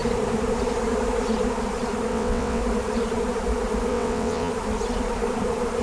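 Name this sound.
bee swarm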